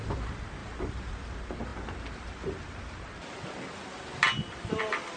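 Outdoor wind buffeting the microphone, a low rumble under a steady hiss that drops away about three and a half seconds in. A couple of brief sharp sounds come near the end.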